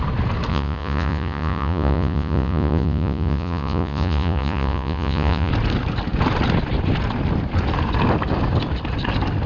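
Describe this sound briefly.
Wind rushing over the microphone of a camera mounted on a moving mountain bike, with tyre noise and the bike rattling over rough, stony track.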